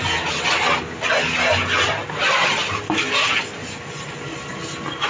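Plastic basin scraping and rubbing on concrete as it is pushed and tipped over, in a few short scrapes, with one sharp knock about two and a half seconds in.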